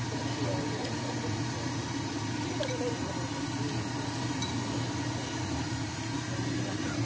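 Steady low hum of street and stall background noise, with a few faint clinks of wooden chopsticks against a ceramic bowl as noodles are tossed.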